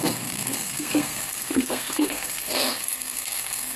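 Onions, tomatoes and spices frying gently in oil in a pan on a low flame, a faint steady sizzle. A few light knocks and a short scrape come from a spoon working in the pan.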